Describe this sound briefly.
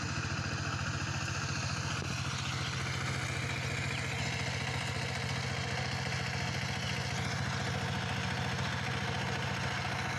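Two-wheel power tiller's single-cylinder diesel engine running steadily under load while its rotary tiller cuts through dry stubble soil.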